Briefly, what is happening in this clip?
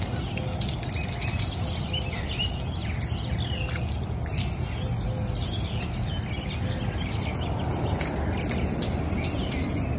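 A dog lapping and nosing at water in a muddy puddle, small wet clicks and drips scattered throughout, while birds chirp now and then over a steady low rumble.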